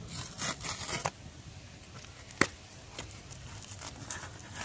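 Hands handling wiring and plastic parts under a car's dash: light rustling and scraping with a few small clicks, and one sharper click about two and a half seconds in.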